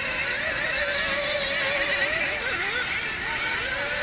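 Several 1/8-scale nitro buggy engines running at high revs together, a layered high-pitched whine whose pitches keep rising and falling as the cars accelerate and slow.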